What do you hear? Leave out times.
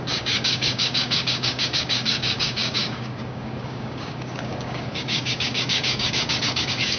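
Sandpaper rubbed back and forth by hand over a 3D-printed plastic chassis part coated with iron paint, sanding down the iron coat.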